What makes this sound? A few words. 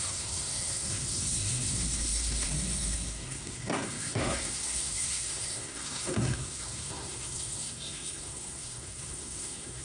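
running water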